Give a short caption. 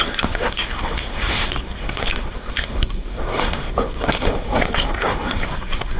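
Close-miked eating: biting and chewing pieces of spicy braised shellfish, with many small sharp crunches and clicks of the mouth close together, over a faint steady low hum.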